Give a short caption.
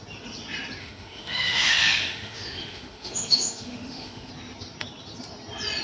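Birds chirping and squawking: irregular harsh calls mixed with a few short, high, curving chirps.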